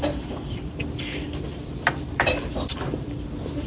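Restaurant dining-room background noise, a steady low rumble, with two sharp clicks of tableware about half a second apart, around two and a half seconds in.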